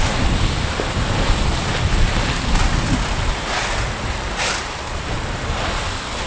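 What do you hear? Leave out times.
Prilled lime pellets pouring from a cut-open bulk bag into a fertiliser spreader's plastic hopper, a steady hiss like heavy rain.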